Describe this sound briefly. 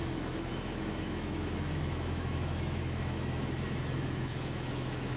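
Baler-twine production line running: inflow twister and tape-line machinery giving a steady mechanical drone with a low hum.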